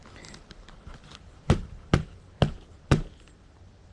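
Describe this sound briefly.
Light handling clicks.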